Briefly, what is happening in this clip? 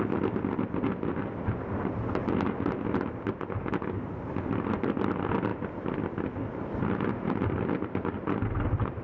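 Fireworks going off in quick succession: a rapid run of bangs and crackles.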